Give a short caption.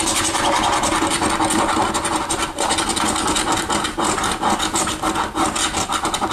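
A coin scratching the coating off a paper lottery scratchcard in rapid back-and-forth strokes.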